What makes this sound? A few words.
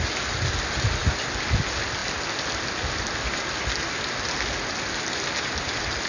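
rain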